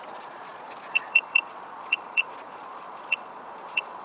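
Metal-detecting pinpointer probe giving about eight short, high-pitched beeps at uneven spacing, starting about a second in, as it is held in the dig hole: it is picking up a metal target in the soil.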